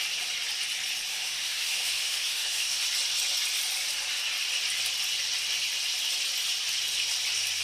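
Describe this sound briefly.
Stuffed bell peppers sizzling steadily in hot oil in a frying pan while they are turned over with a fork.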